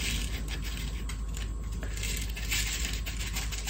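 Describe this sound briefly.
Hands sowing onion seeds: soft rustling with many small ticks and scratches.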